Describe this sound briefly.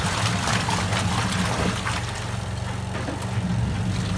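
Crafft CRB80-789ST twin-tub washing machine agitating a load of clothes in water.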